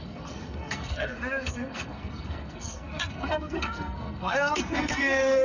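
Voices of people talking, with a few sharp metal clinks from a Turkish Maraş ice-cream vendor's long metal paddle striking the steel tubs of dondurma. A loud, drawn-out voice comes near the end.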